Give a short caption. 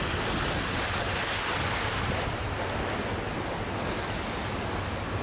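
Wind buffeting the microphone over the rush of choppy river water.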